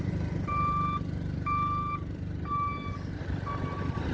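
Truck's reversing alarm beeping, five half-second beeps about one a second, over the steady low running of its engine.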